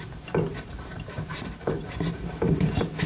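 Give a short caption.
A string of irregular light clicks and taps, with some rubbing, from a hand working the coupling nut of the toilet's water supply line under the tank.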